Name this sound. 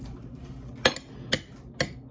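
fork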